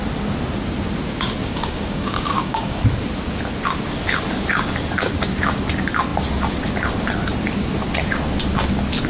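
A young child biting into and chewing a whole raw cucumber: irregular wet, crunchy crackles start about a second in and continue on and off.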